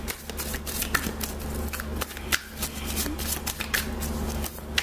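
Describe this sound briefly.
Deck of oracle cards being shuffled by hand: a continuous run of quick card clicks and slaps, over a low steady hum.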